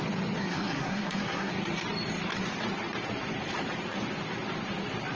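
Multimeter probe tips clicking against the leads of a small diode during a continuity check: about nine light, irregular clicks, the last about four seconds in.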